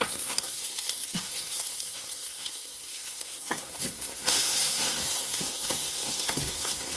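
Chicken and vegetables sizzling faintly on a charcoal kettle grill, with scattered light ticks; the sizzle grows louder and brighter about halfway through.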